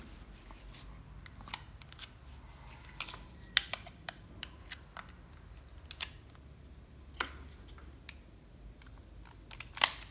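Scattered faint clicks and taps as a cordless drill is handled. Near the end, the Ryobi 12V cordless drill/driver's motor starts up and rises in speed.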